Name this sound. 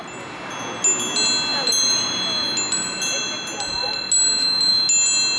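chimes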